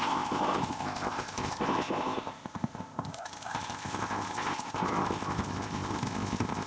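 Rapid paintball marker fire from several guns at once, a fast continuous rattle of shots, easing off briefly about two seconds in.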